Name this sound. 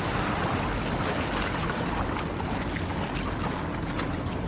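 flowing water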